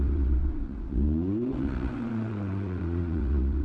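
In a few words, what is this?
car exhaust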